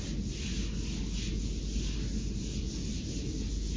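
Felt whiteboard eraser scrubbing across a whiteboard in quick back-and-forth strokes, about three a second, a soft rhythmic rubbing.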